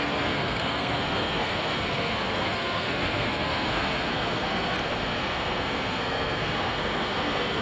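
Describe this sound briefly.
Whitewater roaring over a creek waterfall and the rapids below it: a steady, dense rush of falling and churning water.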